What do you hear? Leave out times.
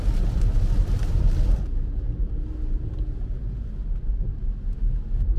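Car driving in heavy rain, heard from inside the cabin: a dense hiss of rain and tyre spray over a low road rumble.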